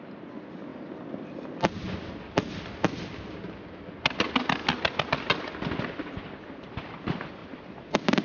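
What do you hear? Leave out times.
Aerial fireworks display: repeated sharp shell bursts going off throughout.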